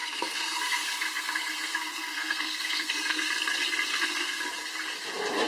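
Pork ribs sizzling steadily as they fry in an Afghan kazan, a cast-aluminium pot, with some clatter near the end.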